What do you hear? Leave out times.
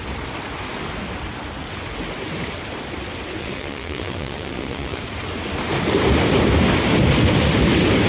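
Sea waves washing against a rocky shore, with wind on the microphone.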